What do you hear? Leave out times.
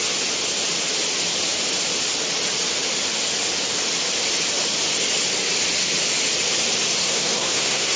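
Steady, even rush of falling water from a waterfall about 20 metres high, pouring into its plunge pool.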